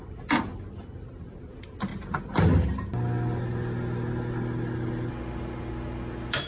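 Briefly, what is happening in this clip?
Countertop microwave oven with a mechanical timer dial: a few knocks and a loud clunk of the door shutting.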